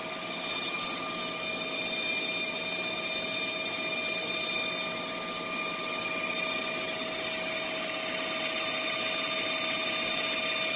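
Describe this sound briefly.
Rebuilt Krauss Maffei extruder gearbox running on a test stand, driven by its electric motor.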